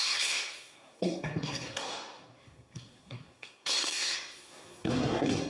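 Steel bar clamps clanking as they are handled and set down on a wooden workbench: twice a bright metallic rattle, each followed about a second later by a heavier clunk.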